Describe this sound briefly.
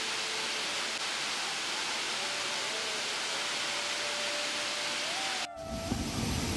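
Steady rushing roar of water falling at Badaghagra waterfall.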